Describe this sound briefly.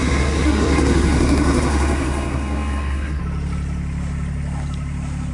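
Tractor engine running steadily while working the loader and box blade.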